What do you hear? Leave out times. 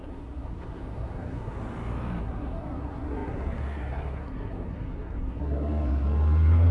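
A motor vehicle passing close by.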